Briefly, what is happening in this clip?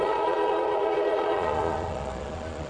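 Approaching freight train led by two CSX diesel locomotives: the low engine rumble grows steadily louder as it nears.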